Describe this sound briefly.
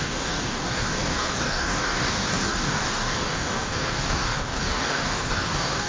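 Wind buffeting the onboard camera of a HobbyKing Skyfun foam model plane in flight, with the faint steady whine of its electric motor and propeller underneath.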